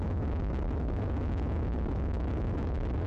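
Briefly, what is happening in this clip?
Ripstick caster board's wheels rolling over asphalt, carried through the deck to the camera mounted on it: a loud, steady low rumble.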